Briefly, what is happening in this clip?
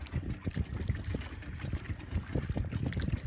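Wind buffeting the microphone, with small waves slapping and lapping against the hull of an outrigger boat as uneven low thumps.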